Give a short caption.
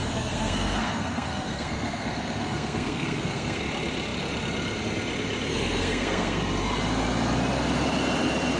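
Self-loading concrete mixer truck's Yunnei YN4102 four-cylinder diesel engine running steadily as the machine drives and manoeuvres.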